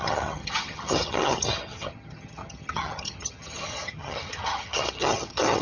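Close-miked eating sounds: a string of short, noisy slurps of wide noodles in spicy soup, with chewing between them. The loudest slurps come about one and a half seconds in and just before the end, where the broth is sipped straight from the bowl.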